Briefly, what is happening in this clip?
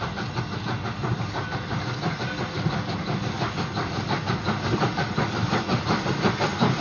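Steam-hauled passenger train approaching and passing, growing steadily louder.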